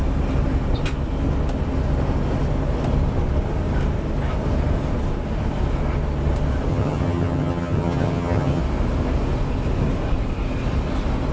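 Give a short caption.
Intercity coach's diesel engine and road noise heard from inside the driver's cabin while cruising, a steady low drone with a few faint clicks.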